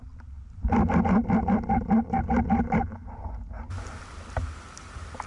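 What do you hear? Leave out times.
Motorboat engine heard underwater.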